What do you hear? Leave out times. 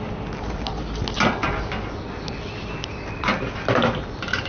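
Scattered light metallic clicks and taps of a screwdriver and spanner working the screws that hold the blades to a ceiling fan's metal motor housing.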